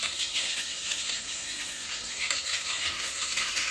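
Battery-powered Plarail toy shinkansen running on plastic track: a steady motor whir with light, rapid clicking and rattling from the wheels and cars on the track.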